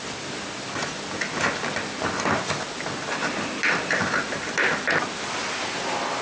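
Light clicks and taps of a metal spoon against a batter bowl and plastic cake molds as batter is spooned in, then a wooden skewer poking the batter in the molds, with two sharper taps about four and a half seconds in.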